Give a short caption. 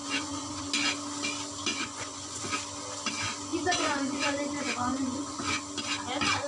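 Food sizzling in hot oil in a pan on a wood-fired clay stove, with irregular scrapes and taps of a spatula stirring against the pan.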